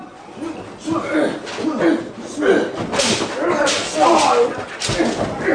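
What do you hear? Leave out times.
Sharp slaps and hits of a staged hand-to-hand fight.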